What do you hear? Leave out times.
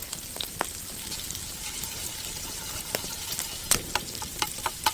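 Food frying and sizzling in a pan on a campfire grate.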